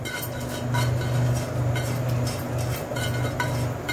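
Raw rice being tipped from a bowl into a pan of boiling water: light scattered clicks and taps of the grains and the bowl over a low hum that swells and fades.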